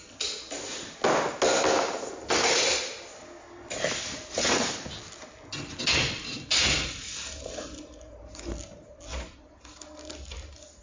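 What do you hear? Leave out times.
Irregular sharp knocks and clacks of floor planks being handled and fitted into place, with quieter handling noise between.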